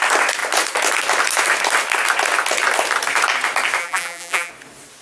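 Audience applauding, dense clapping that fades out about four and a half seconds in.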